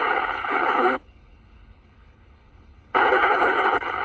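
Yaesu FT-857D speaker playing NOAA weather-channel reception: hissy, band-limited receiver audio for about a second, then cut out for about two seconds. The audio comes back a little after three seconds in as the radio is stepped from 162.400 to 162.500 MHz.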